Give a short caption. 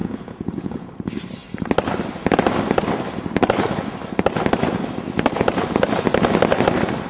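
Brothers 'The God Father 2' firework display kit firing.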